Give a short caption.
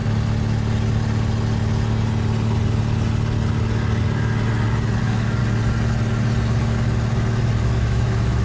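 Car cabin at cruising speed: engine and road noise droning steadily.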